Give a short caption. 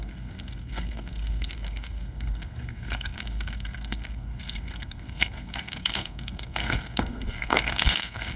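Blue slime packed with small white foam beads, squeezed and kneaded by hand: an irregular run of crunchy clicks and crackles.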